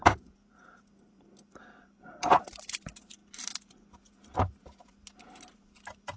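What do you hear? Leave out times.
Small steel lock parts of an antique percussion pistol and a pair of locking pliers clicking and clinking as the lock is reassembled by hand.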